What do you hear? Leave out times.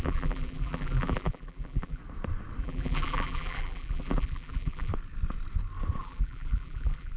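Mountain bike clattering and jolting fast down a rocky dirt trail, heard from a camera mounted on the rider: dense irregular knocks and rattles of the frame, chain and suspension over stones, with a rumble of tyres on dirt.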